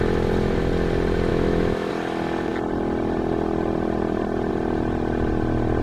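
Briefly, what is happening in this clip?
Federal Signal STL-10 three-phase single-tone chopper siren sounding its attack test signal: a loud, steady tone with small dips in level a few times.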